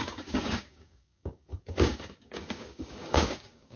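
Cardboard shipping box being handled and opened: rustling and scraping of the cardboard, with two sharp knocks, one about halfway through and one near the end.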